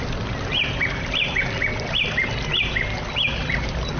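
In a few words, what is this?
bird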